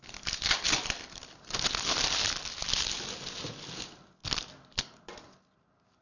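A Panini Revolution basketball hobby pack's wrapper being torn open and crinkled: a crackly rustle lasting about four seconds, loudest in the middle. Two short, sharp sounds follow about a second later.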